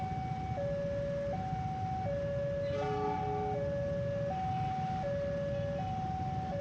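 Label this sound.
crossing alarm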